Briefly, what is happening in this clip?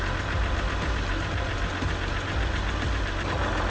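Jeep Gladiator's 3.0-litre EcoDiesel V6 idling steadily just after being started.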